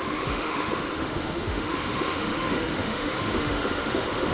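Vehicle driving along a street: steady engine and road noise with a few soft low thuds.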